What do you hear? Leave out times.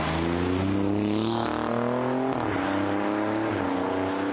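Alfa Romeo Giulia Quadrifoglio's 2.9-litre twin-turbo V6 accelerating hard away, revs climbing and dropping back through several quick upshifts.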